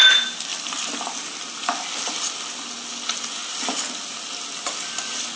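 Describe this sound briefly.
Chilli paneer sizzling faintly in a nonstick pan while a spatula stirs and tosses in chopped spring onions, with small scraping clicks throughout.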